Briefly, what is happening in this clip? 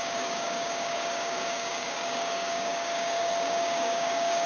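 Vacuum cleaner running steadily, its floor-brush nozzle being drawn over a cat's fur; a constant whine sits over the airflow hiss.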